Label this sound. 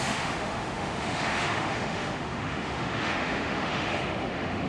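aircraft engine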